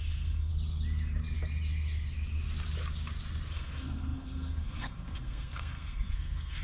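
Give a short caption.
Woodland birds chirping over a steady low rumble, with a few sharp knocks.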